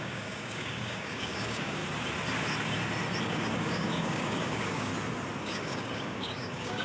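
Street traffic noise, a vehicle going past so that the rumble swells over the middle, with a few faint ticks.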